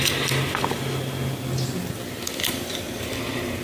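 A handful of faint, sharp plastic clicks from fingers handling the flex cable and small parts inside an opened Samsung SM-T530NU tablet; the loudest click comes about two-thirds in.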